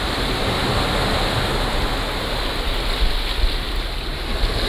牛角港, Nangan Township - sound of the waves
Small port, sound of the waves